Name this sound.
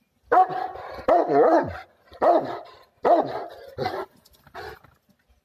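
dog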